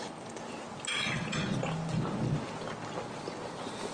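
Soft eating sounds while people taste a forkful of noodles: a sharp click about a second in, then brief low mouth sounds and chewing.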